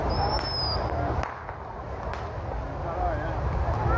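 Crowd chatter punctuated by four sharp firecracker pops in the first two and a half seconds, the loudest about one and a half seconds in. A brief high whistle sounds near the start.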